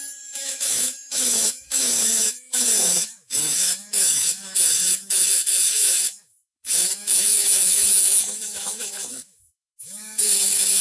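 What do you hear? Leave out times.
Battery-powered electric engraving pen buzzing, its tip grinding and scratching into a stone pebble. It runs in many short stretches, stopping and starting again several times.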